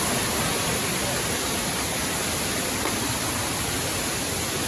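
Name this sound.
waterfall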